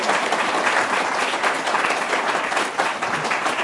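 Audience applauding, a dense spread of clapping that eases off slightly near the end.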